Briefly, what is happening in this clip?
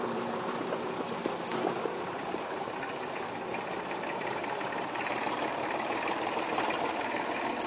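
Small diesel farm tractor engine working under load on a muddy uphill track, with a steady knocking beat.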